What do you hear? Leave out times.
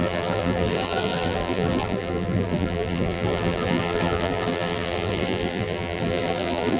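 Small waves washing up and draining back over sand and around rocks at the shoreline, a continuous surf wash that swells and eases, with a low wind rumble on the microphone underneath.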